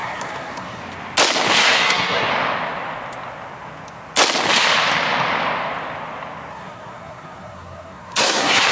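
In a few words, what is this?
rifle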